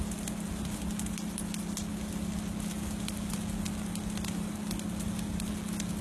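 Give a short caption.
Wildfire burning in cedar trees and dry grass: a busy crackle of scattered sharp pops, over a steady low hum.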